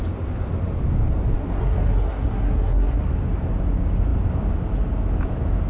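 Kenworth semi-truck's diesel engine idling, a steady low rumble, with a faint click about five seconds in.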